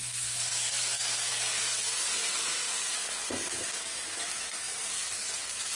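Bouillon poured into a hot pan of frying cabbage on high heat, sizzling steadily as the liquid hits the pan. There is a single knock about three seconds in, and a wooden spoon stirs the cabbage near the end.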